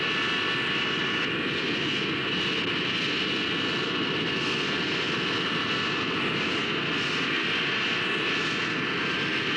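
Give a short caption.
Jet airliner's engines idling: a steady rushing with a high whine held at several pitches.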